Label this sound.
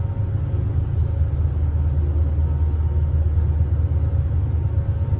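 rumble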